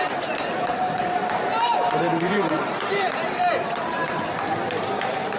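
Indistinct voices of several people talking and calling out, with many short sharp clicks scattered through it.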